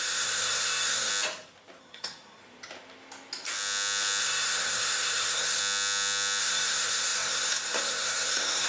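Microwave-oven transformer buzzing loudly under load as it drives current through a galvanized wire electrode, heating it red-hot to melt solder: one burst of about two seconds, then after a short pause a longer burst of about five seconds.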